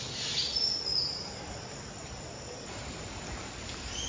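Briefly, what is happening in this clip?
Mangrove forest ambience.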